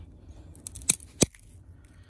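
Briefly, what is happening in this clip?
A thin woody plant stem snapped by hand in a snap test for whether it is still alive.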